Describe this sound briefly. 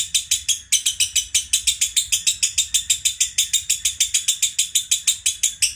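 Masked lovebird chattering.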